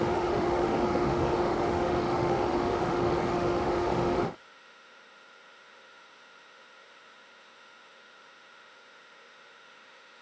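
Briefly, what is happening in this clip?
Wood lathe running steadily with a bowl spinning on it as finish is wiped on. It is heard in three spliced takes.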